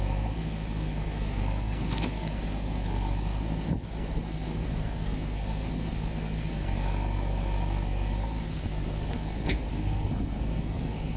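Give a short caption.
Four-cylinder diesel of a Mahindra Arjun 555 DI tractor and a JCB backhoe loader's engine running steadily together.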